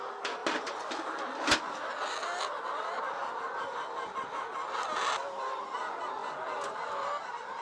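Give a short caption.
A large flock of layer hens clucking and calling continuously while they crowd in to feed, with a few sharp clicks among them.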